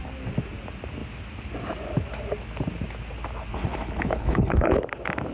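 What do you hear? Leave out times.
Phone microphone handling noise as the phone rubs and bumps against skin and braids.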